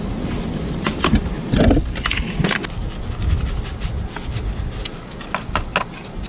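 Paper seasoning packets crinkling as they are tipped and shaken, pouring powdered gravy and seasoning mix onto a roast in a cast-iron Dutch oven: a scatter of small crinkles and clicks, the loudest about one and a half seconds in, over a low steady rumble.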